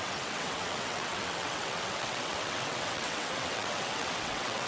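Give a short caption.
Rushing whitewater of a fast, rocky mountain river.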